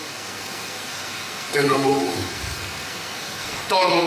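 A man's voice through a microphone, mostly in a pause: a steady hiss fills the gaps, broken by one short spoken sound about two seconds in and a low thump on the microphone just after it, before he speaks again near the end.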